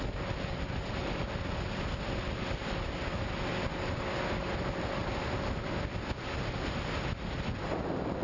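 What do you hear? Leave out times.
Heavy wind rushing over the camera microphone on a moving Honda CBR motorcycle, with the engine running steadily underneath at cruising speed.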